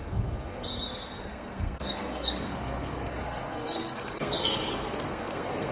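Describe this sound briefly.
A small songbird singing in short series of high, thin notes, over the steady rush of flowing river water.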